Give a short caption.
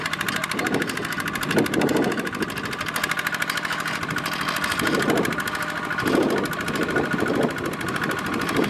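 Single-cylinder diesel engine of a two-wheel walking tractor running steadily under load, pulling a loaded rice trailer through deep mud.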